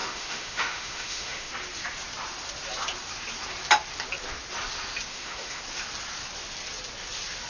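Chicken neck (seseri) sizzling on a small wood-fired firebox grill, a steady crackly hiss. Light clicks of chopsticks against the metal grill and cup sound over it, the sharpest about three and a half seconds in.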